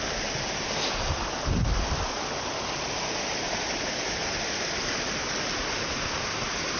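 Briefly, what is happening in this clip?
Small mountain beck splashing down over rocks in a run of little cascades, a steady rush of water.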